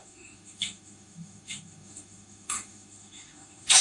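Chewing with faint mouth clicks about once a second, over a steady high-pitched whine; about three and a half seconds in, a metal fork and spoon clatter several times against the rice plate.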